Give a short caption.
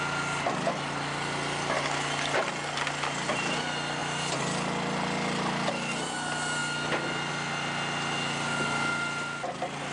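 All Wood Muscle Wood hydraulic log splitter running steadily while its wedge splits ash rounds, with repeated cracks and splintering of wood.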